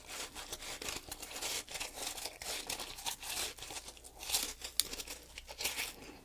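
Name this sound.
ice chewing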